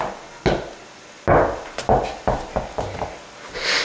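Irregular knocks and thumps, the loudest about one and a half seconds in and a quick cluster just after two seconds, then a short hiss near the end.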